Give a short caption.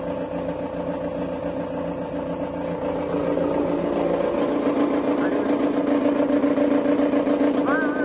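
Red chilli cutting machine running steadily with a dense mechanical hum of several tones while it cuts dried red chillies.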